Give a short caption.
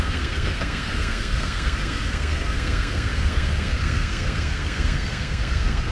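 Small water fountains splashing in a steady hiss, over a steady low rumble.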